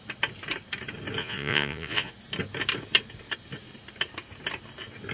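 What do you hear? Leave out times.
Irregular underwater clicking and rattling, crabs' claws and legs knocking and scraping against the wire mesh of a crab trap, with denser flurries now and then.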